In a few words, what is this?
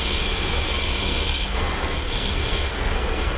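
motorcycle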